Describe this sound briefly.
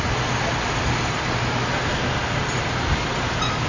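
Steady rumble of city road traffic.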